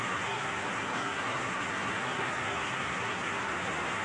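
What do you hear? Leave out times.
A passenger train rolling past a station platform in heavy rain: a steady, unbroken rumble and rushing noise of the coaches' wheels on the rails mixed with the rain.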